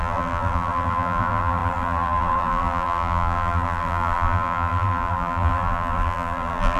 Varžupio g., Akademija, Lithuania - Drainage pipe by the roadside
Composite stereo field and dual contact microphone recording of a drainage pipe by the side of a road. Ambience, wind and traffic sounds, combined with resonant drone of the drain pipe. Recorded with ZOOM H5.